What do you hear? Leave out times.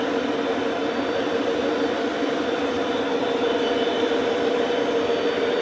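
O-gauge model auto carrier cars rolling steadily over the track, a continuous dense wheel rumble and rattle that grows slowly louder as the long train passes.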